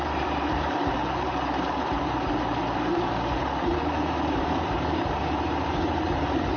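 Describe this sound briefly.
Countertop electric blender running steadily, blending an iced drink.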